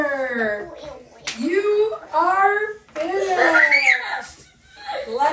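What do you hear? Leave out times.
Young children's high-pitched voices calling out and squealing, with long drawn-out sounds whose pitch slides up and down, and short pauses between them.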